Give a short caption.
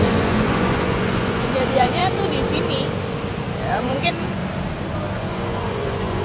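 Road traffic: cars and motorbikes driving past on a road.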